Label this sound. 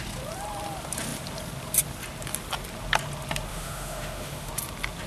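kitten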